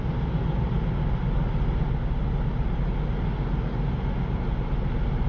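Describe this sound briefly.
Steady low engine drone of a large Ro-Ro vehicle carrier under way, a deep even rumble with a faint hum in it that does not change.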